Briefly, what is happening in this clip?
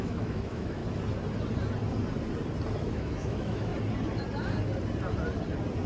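Busy city street ambience: a steady low traffic rumble with passers-by talking.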